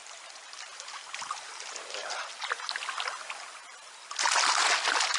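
A hooked brown trout thrashing and splashing at the surface beside the boat as it is drawn in by hand, starting suddenly about four seconds in after faint trickling water.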